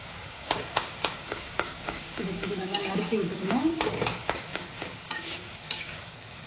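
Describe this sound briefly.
Shredded banana stem sizzling as it is sautéed in an iron kadai, with a metal spatula clicking and scraping against the pan as it is stirred.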